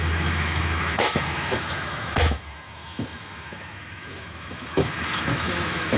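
Cordless nail gun firing twice, about a second apart, each a sharp shot driving a nail through the hardboard sheet into the timber frame. A fainter knock follows a few seconds later.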